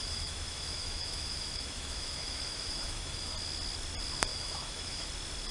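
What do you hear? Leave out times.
Night insect chorus.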